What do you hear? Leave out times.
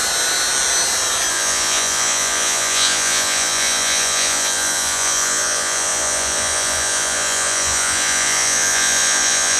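Ungar heat gun running steadily, its fan motor whirring and blowing hot air to shrink heat-shrink tubing over a bullet connector.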